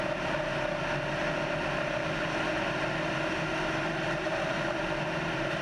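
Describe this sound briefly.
Race car's engine running steadily at high cruising speed, with no gear changes, over steady road and wind noise.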